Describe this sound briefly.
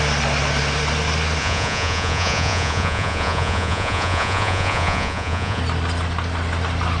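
Komatsu D51PX bulldozer's diesel engine running steadily, its pitch stepping up and down several times as the engine speed changes, with a few faint clanks over it.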